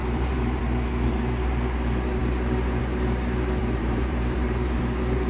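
Steady low electrical hum under a constant hiss, like a fan or mains-powered appliance running in a small room. The hum carries a faint regular pulse.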